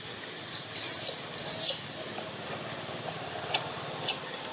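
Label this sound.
baby monkey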